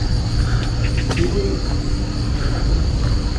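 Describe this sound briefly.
Insects trilling steadily at one high, even pitch over a low, steady background rumble.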